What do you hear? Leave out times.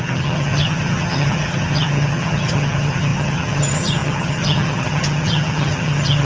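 Outdoor ambience: a steady low hum throughout, with small birds chirping on and off.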